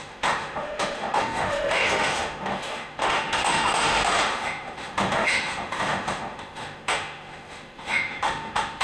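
A utensil stirring and scraping in a bowl, clinking against its side, as green colour is mixed into cream. There are three sharper clinks in quick succession about four seconds in.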